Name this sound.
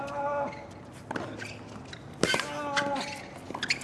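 tennis rally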